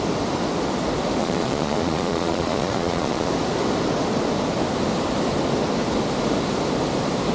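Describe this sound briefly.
Steady rushing of a waterfall cascading down a rock face, an even, unbroken wash of water noise.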